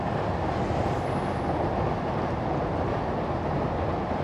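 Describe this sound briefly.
Steady background noise with no separate events in it.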